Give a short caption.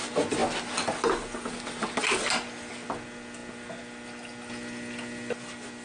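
Steady electrical mains hum, with a cluster of clicks and knocks from metal parts of a Stihl chainsaw and its clamp-on mini chainsaw mill bracket being handled.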